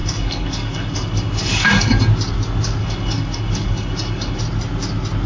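Mechanical oven timer ticking rapidly and evenly as it counts down, over a low steady hum, with one brief louder sound about one and a half seconds in.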